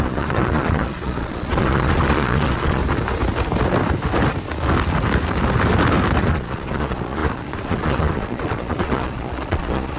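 Wind buffeting the phone's microphone while riding on the back of a moving motorcycle taxi, a dense rushing noise that swells and eases in gusts, with road and traffic noise beneath.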